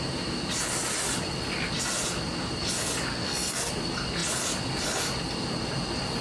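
Instant ramen noodles being slurped with chopsticks in a run of about six quick slurps, each a short hissing rush, starting about half a second in.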